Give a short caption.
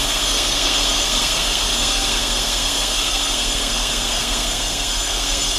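Hot air rework station blowing steadily while solder and underfill are cleaned from under a removed chip, a continuous airy hiss over a low electrical hum.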